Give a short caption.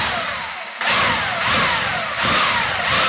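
Corded Bosch drill spinning a paint-mixing paddle in thick white primer to stir up the settled paint. It gives a few short trigger pulses, each whine falling away as the motor slows.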